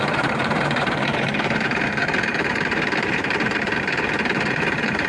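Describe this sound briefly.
Massey Ferguson 1035 DI tractor's three-cylinder diesel engine running steadily while hitched to a heavily loaded trolley stuck in mud.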